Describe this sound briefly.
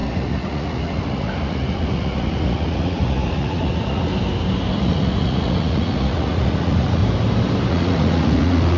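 Thunderbird limited express electric train pulling away at low speed.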